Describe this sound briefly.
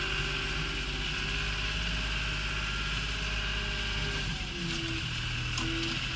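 Diesel engine of a front loader working, heard from inside the cab, its pitch rising and falling again and again as the bale grab lifts and carries a wrapped hay bale.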